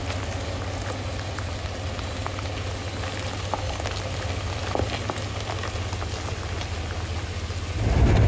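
Steady rain falling, with scattered single drops ticking. About seven and a half seconds in, a much louder low rumble of a car driving in the rain takes over.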